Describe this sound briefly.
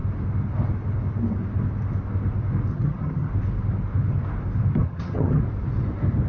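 Steady low background hum with a few faint clicks.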